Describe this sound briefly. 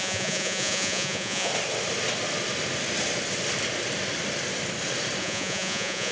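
Long freight train of tank wagons rolling past on a curve, a loud steady rumble of wheels on rail.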